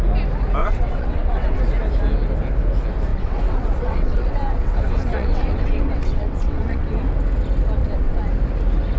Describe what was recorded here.
On a Boat near the Berliner Dom